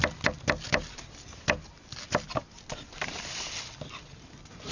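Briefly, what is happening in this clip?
Several kitchen knives chopping vegetables on a thick round wooden chopping block.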